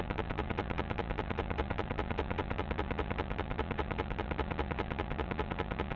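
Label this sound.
quadcopter motors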